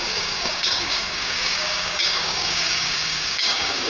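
Vegetable curry frying in a wok over a wood fire with a steady sizzle, and a metal spatula knocking against the pan three times while it is stirred, the last knock the loudest.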